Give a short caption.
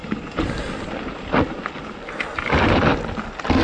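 A mountain bike knocking and scraping over rock on a failed attempt at a steep technical line.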